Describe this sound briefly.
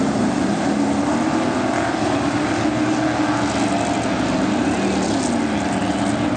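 Engines of several dirt-track stock cars racing, their pitch rising and falling as they lift off and accelerate through the turns.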